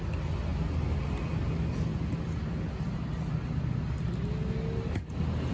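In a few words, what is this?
market ambience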